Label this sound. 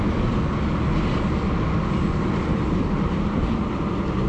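tractor engine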